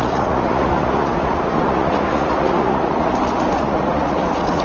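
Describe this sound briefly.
A train in the station making a steady rolling noise on the tracks, with a few faint clicks.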